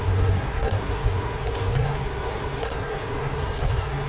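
Computer mouse buttons clicking four times, each a short pair of clicks, about a second apart, over a steady electrical hum.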